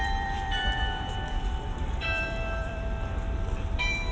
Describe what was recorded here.
Centre of the city, usually crowded. The recording done on a rainy day so the city life (noise) is less vivid than usual. Recorded on a Tascam DR-05 with Roland CS-10EM in-ear binaural microphones.